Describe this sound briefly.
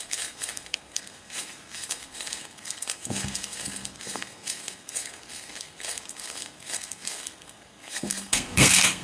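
Steel chainmail rings and small steel plates of a handmade armored gauntlet clinking and jingling softly as the plates are worked on with pliers.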